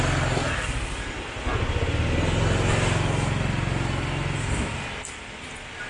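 Low engine rumble of a nearby motor vehicle, dying down about five seconds in.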